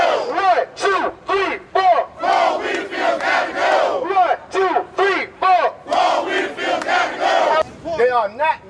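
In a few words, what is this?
crowd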